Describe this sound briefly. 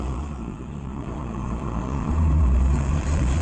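Heavy cargo trucks and motorcycles driving past on a highway, their engine noise swelling and fading as each vehicle passes close.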